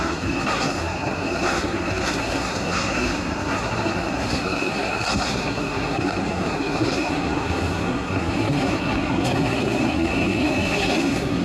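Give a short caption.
ICE electric train running past on the tracks below: a steady drive hum with a thin higher whine, and repeated clicks and knocks from the wheels on the rails.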